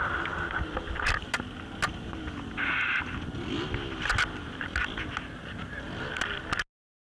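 Camera handling noise: repeated knocks, clicks and rubbing of hands and clothing against the microphone, with a motor vehicle engine running in the background. The sound cuts off suddenly near the end as the recording stops.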